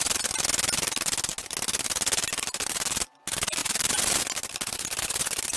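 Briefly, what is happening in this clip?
Wire balloon whisk beating thick whipping cream in a stainless steel bowl.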